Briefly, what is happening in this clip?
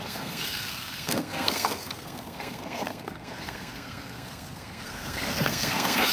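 Acme Trooper radio-controlled short-course truck driving hard over dirt and jumps, its motor and tyres on loose gravel rising and falling in surges.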